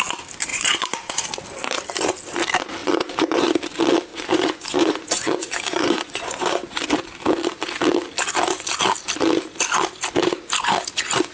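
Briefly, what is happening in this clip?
Hard ice being bitten and chewed right at a clip-on microphone: a dense, continuous run of sharp crunches and cracks as pieces break between the teeth.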